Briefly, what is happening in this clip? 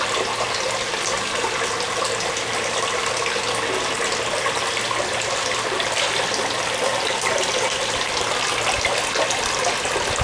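Water trickling steadily from a bamboo spout and splashing onto rock.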